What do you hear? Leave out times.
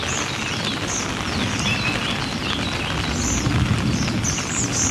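Steady rain falling on foliage.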